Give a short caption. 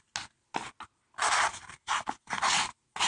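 Sharp knife blade slicing through brown kraft packing paper to test its edge: a run of short papery rasps and crinkles.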